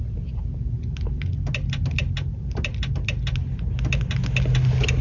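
Irregular light clicks and taps of handling, over the low, steady run of the car's engine idling after being started with the smart card.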